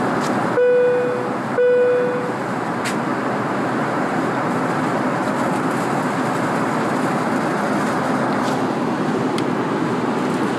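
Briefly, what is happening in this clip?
Steady in-flight cabin noise of an Embraer ERJ-145XLR: its rear-mounted Rolls-Royce AE3007 turbofans and the rush of air along the fuselage.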